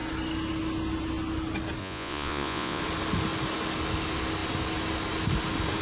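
Corded handheld power tool running steadily, a constant motor hum, with two brief low bumps about three and a half and five and a half seconds in.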